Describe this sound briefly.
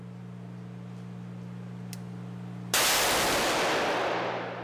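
Single shots from a 10.5-inch .300 Blackout AR pistol.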